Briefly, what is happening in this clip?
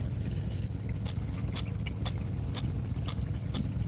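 Fishing boat's engine running steadily at a low rumble, with scattered light clicks and taps from tackle and gear on deck.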